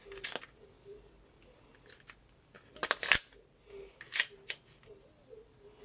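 Handling clicks and clacks from the removed slide of an Archon Firearms Type B gas-blowback airsoft pistol as gloved hands turn it over, its parts knocking against each other; a few sharp clicks, the loudest cluster about three seconds in.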